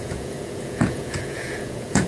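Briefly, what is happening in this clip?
Glitter slime being poked and pressed into a small plastic cup, giving about nine scattered sharp sticky clicks and pops.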